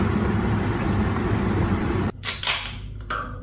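Steady rushing noise from the pot of ramen cooking on the hob, stopping abruptly. Then a Coca-Cola can is snapped open: two sharp cracks in quick succession with a bright fizzing hiss, followed by a smaller click.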